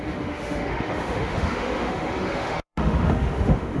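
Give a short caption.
Outdoor racetrack paddock ambience: a steady mechanical hum of engines and machinery.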